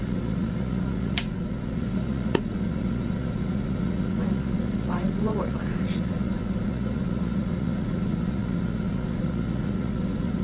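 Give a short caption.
A steady low hum.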